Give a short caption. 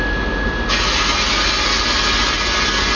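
TEP70BS diesel passenger locomotive moving slowly past, its 16-cylinder diesel engine running steadily with a high whine.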